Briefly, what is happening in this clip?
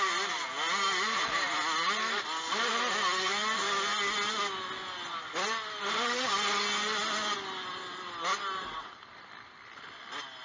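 Yamaha YZ125 two-stroke dirt bike engine heard on board, its revs rising and falling as it is ridden around a motocross track.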